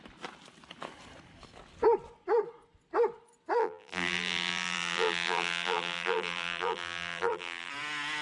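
A dog barks in sharp single barks. About three and a half seconds in, the small glow-fuel engine of a Cox model helicopter starts suddenly and runs at a steady high-pitched whine, and the dog keeps barking over it.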